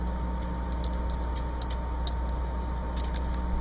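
Light metallic clicks and clinks of small steel parts as the firing pin is slid out of an AR-15 bolt carrier: about half a dozen scattered ticks, the sharpest near the middle, over a faint steady hum.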